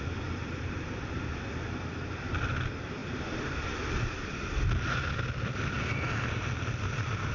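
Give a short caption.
Jump plane's propeller engines and the rush of air in the open cabin, going on to steady wind blasting past the helmet camera as the skydivers climb out and fall.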